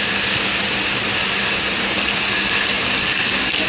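Packing machine running: a steady hiss over a low hum, with light clicks and one sharper click near the end.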